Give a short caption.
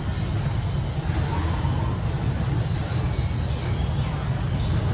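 Insects calling.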